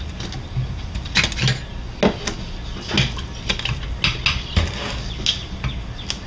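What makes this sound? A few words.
metal parts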